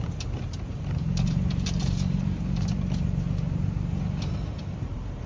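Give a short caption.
Inside a vehicle driving slowly over a rutted dirt road: a steady low engine and road drone.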